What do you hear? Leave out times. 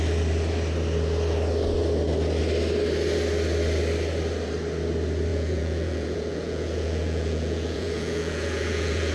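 Engine running steadily at a low idle.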